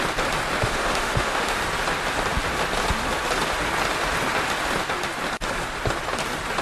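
Steady recorded rain falling on a surface, a dense patter of drops. It dips out for an instant about five and a half seconds in.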